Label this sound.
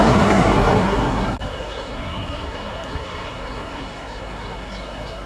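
diesel locomotive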